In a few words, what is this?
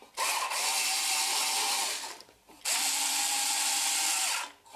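power drill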